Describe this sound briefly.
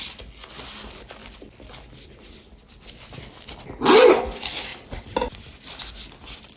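Gloved hands handling a sushi roll and a sheet of nori: soft, intermittent rustling and crinkling of disposable gloves and dry seaweed.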